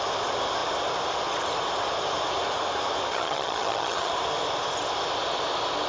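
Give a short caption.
MTR South Island Line train running through a tunnel, heard inside the car: a steady, loud rushing noise.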